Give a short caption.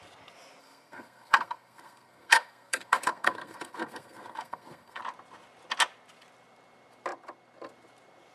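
Hands fitting an aftermarket tail light on a BMW E36 M3: irregular plastic clicks, knocks and rattles as the light housing is handled and fastened from inside the trunk.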